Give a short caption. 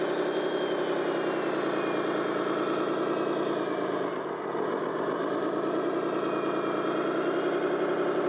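Radio-controlled Komatsu wheel loader model running.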